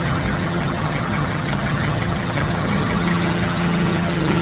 ul. Weglowa, Lodz
Weglowa street Lodz
18 November